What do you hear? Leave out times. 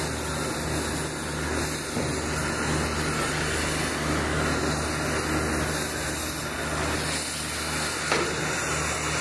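Track-mounted oxy-fuel cutting torch cutting through 1-inch A36 steel plate: the steady hiss and rush of the cutting jet, with a low steady hum underneath.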